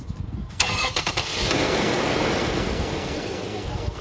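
Toyota Land Cruiser Prado 120's 4.0-litre 1GR-FE petrol V6 cranked briefly by the starter, catching about one and a half seconds in and then running steadily. The engine sounds healthy: "just a perfect sound, this is how an engine should run".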